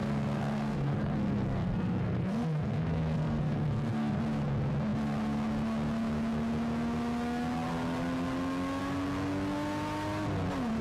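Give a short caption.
1971 Triumph GT6's straight-six engine at racing revs, heard very loud from inside the cockpit.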